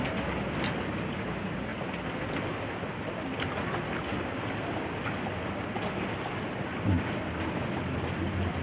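A steady, even hiss like rain, with scattered small clicks and one thump about seven seconds in.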